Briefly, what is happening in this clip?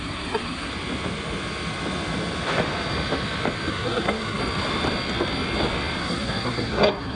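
NZR Ab class steam locomotive rolling slowly past at close range: a steady hiss of steam over irregular clanks and clicks from its wheels and running gear on the rails.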